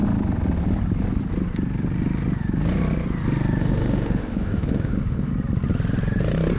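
Trials motorcycle engine running at low revs as the bike climbs a slippery slope, with a somewhat louder stretch near the end.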